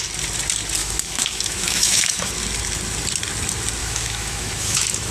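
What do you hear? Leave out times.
Irregular crunching and crackling underfoot over brush and frozen snow.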